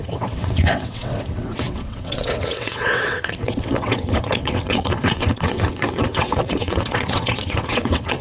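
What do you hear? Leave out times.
Close-miked eating: wet chewing, lip smacks and bites into sauced roasted chicken wings, heard as many small sticky clicks and crackles throughout.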